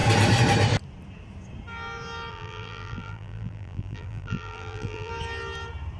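A passing passenger train's coaches clatter loudly until the sound cuts off abruptly about half a second in. Then a diesel locomotive's horn gives two long, steady blasts of about a second and a half each, with a short pause between them.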